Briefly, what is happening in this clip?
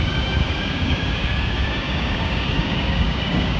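Electric passenger train pulling away from a station: a whine of several tones rising slowly in pitch as it gathers speed, over a low rumble of the running gear.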